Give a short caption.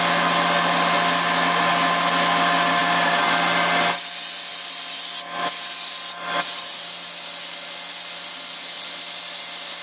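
Tormach PCNC 770 CNC mill spindle running at 9600 RPM while a 1/8-inch four-flute end mill cuts slots into the face of an enclosure box.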